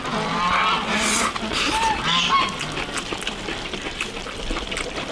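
Farm fowl calling repeatedly, loudest in the first half, over the clicks of chopsticks against a ceramic rice bowl and chewing.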